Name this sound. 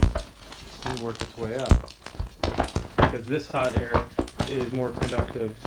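voices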